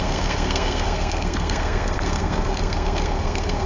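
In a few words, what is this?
car engine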